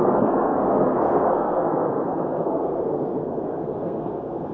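High-power rocket motor roar that starts suddenly with a sharp crack or two and then fades steadily as the rocket climbs away.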